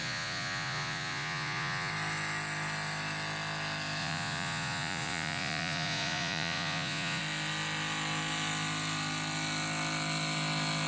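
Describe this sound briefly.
Gasoline engine of a 1970s Ford 4x4 pickup pulling a weight-transfer sled in a truck pull, loud throughout. Its pitch sags and wavers as the sled loads it.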